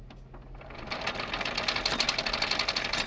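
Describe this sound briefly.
Anchor chain rattling out over the bow windlass in bursts.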